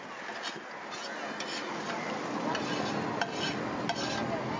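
Metal spatula scraping and clattering across a large flat iron griddle (tawa) as fried prawns are scooped up, over the sizzle of hot oil. The scraping grows louder about halfway through.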